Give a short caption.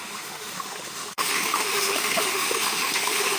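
Water trickling and running in a shallow stream, coming in several sections that switch abruptly.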